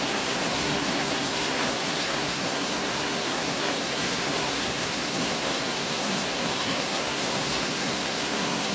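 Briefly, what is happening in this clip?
Heavy rain falling steadily onto plants and pooled muddy runoff water: a dense, even hiss that does not let up.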